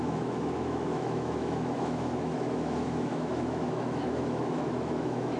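Motorboat engine running steadily under way, an even drone with no change in pitch.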